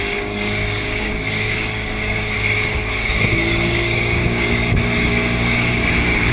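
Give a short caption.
Steady hum of a boat engine running, its pitch drifting slightly, heard with the camera at the water's surface, with water sloshing and knocking against the camera housing.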